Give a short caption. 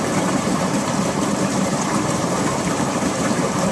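An engine running steadily, a constant drone that does not change.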